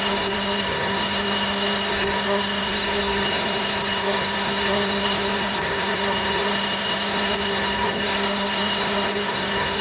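Steady electrical hum and hiss in a light aircraft's intercom audio feed, with a short rising whine that repeats about once a second, typical of strobe-light interference. It cuts off suddenly near the end.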